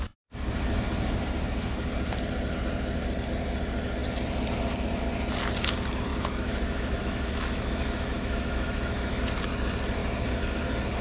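A truck driving: a steady low engine and road drone, broken by a moment of silence just after the start.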